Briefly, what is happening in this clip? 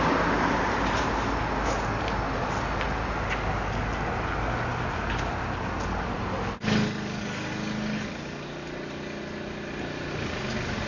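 Road traffic: cars passing on a busy street.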